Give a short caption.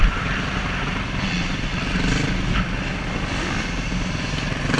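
Motocross dirt bike engine revving up and down as the rider accelerates and backs off through corners, picked up by a helmet camera with wind rushing over the microphone.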